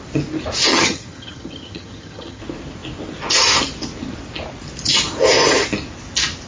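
Noodles being slurped from a bowl: about five short, airy sucking slurps, the loudest a little over half a second in and around three and a half seconds in.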